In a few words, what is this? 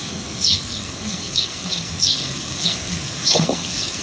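bird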